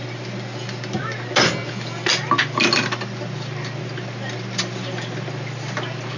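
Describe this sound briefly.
Small hammer striking a fork and spoon handle held in a bench vise, flattening them together to close the gap before soldering.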